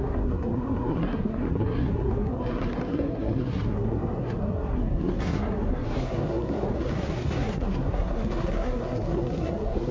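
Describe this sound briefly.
Rushing wind buffeting the microphone as a Rocky Mountain Construction Topper Track coaster train (Lightning Rod) runs at speed. A continuous rumble runs under it, with rattling clicks from the wheels on the track.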